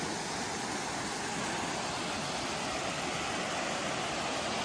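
Steady rushing of a mountain waterfall, a loud even wash of falling water.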